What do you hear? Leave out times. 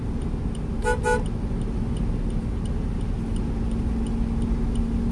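Steady road and engine rumble inside a moving car's cabin.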